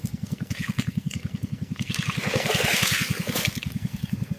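Water pouring and trickling off a fish trap as it is lifted out of the water, loudest about one and a half to three and a half seconds in, over a steady low throb pulsing about ten times a second.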